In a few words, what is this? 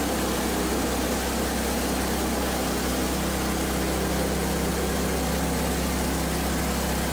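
sawmill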